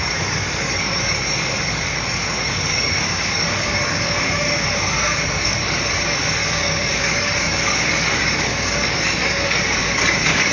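CTA Bombardier 5000-series 'L' train approaching from the yard, a steady rumble with a faint steady whine that grows louder toward the end.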